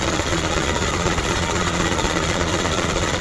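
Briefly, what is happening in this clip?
Steam traction engine running steadily while driving a generator through a long flat belt, with a fast, even mechanical beat.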